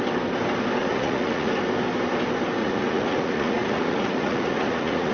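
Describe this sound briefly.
GE Dual Wave microwave oven running mid-cycle, a steady hum with a few fixed tones that does not change.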